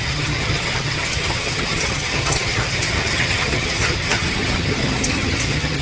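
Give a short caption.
Steady chirring of night insects.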